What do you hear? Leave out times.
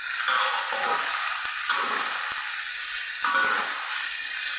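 Long beans, red chilies and shallots sizzling in a hot metal wok, a steady hiss of frying.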